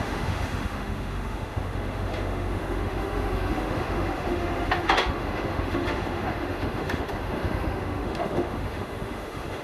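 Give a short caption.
Caterpillar hydraulic excavator's diesel engine running steadily under digging work, with several sharp clanks as the bucket works the soil.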